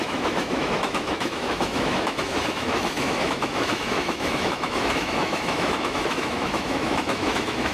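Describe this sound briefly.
Long freight train of container flatcars running past at speed: a loud, steady rumble and clatter of wheels over the rails.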